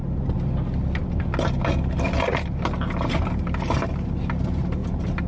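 Steady low hum of a car's engine idling, heard from inside the cabin, with scattered light clicks and brief rustling of people moving in their seats.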